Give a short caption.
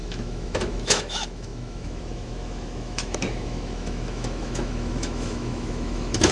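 Steady hum of running Carrier heat pump outdoor units, with scattered sharp clicks and knocks as tools and a unit's service panel are handled.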